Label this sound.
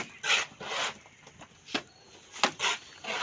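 trowel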